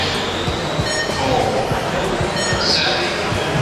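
Steady background noise of a large indoor hall with faint distant voices.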